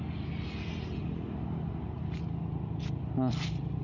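Steady low background rumble outdoors, with a few faint clicks. A man gives a short 'à' near the end.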